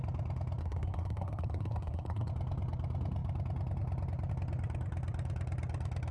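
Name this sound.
motorcycle engine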